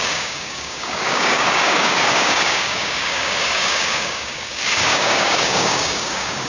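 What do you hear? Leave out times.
Surf washing onto a sandy beach.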